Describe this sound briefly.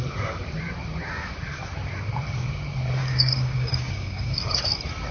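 Low, fluctuating rumble on the microphone with scattered short bird calls.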